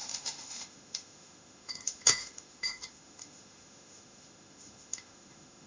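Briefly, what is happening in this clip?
Pieces of leftover candle wax dropped into a small glass votive holder.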